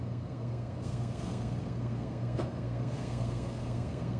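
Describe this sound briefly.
Tailor's steam iron pressing equipment running: a steady electric hum with a rush of air while the jacket lining is pressed.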